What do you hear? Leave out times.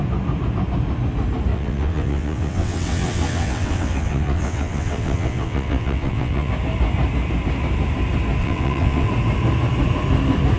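A train running along the track: a steady rumble that grows gradually louder.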